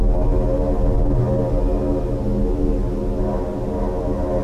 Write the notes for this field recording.
air, wind, sand and tiny stones, broken reflector, leaves, flies, birds, breath and ... voices of a borehole